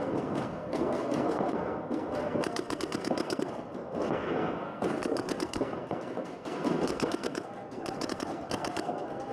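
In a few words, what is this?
paintball marker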